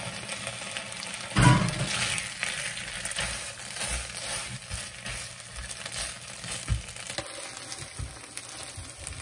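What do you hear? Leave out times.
Tomato sauce with shrimp sizzling in a frying pan as spaghetti is dropped in with a soft thump and stirred through with a spatula.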